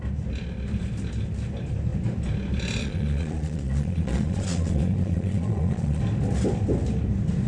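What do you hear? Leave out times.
Suburban train running, heard from inside the carriage: a steady rumble with the wheels clicking over rail joints.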